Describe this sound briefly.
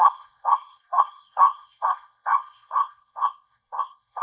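White-breasted waterhen (ruak-ruak) calling.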